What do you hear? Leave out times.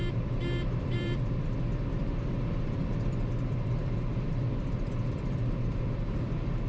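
John Deere 9560 STS combine running steadily, heard from inside the cab as a level drone with a strong low hum.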